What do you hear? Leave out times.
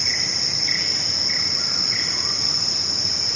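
A steady, high-pitched chorus of forest insects.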